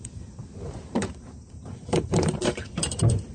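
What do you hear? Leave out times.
Knocks and bumps against a small boat's hull and deck while a freshly caught fish is handled, a handful spread out.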